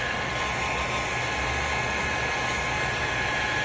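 Heat gun running steadily: a constant rush of blown air with a faint high whine from its fan, warming paint protection film so it can be shrunk and rolled around a panel edge.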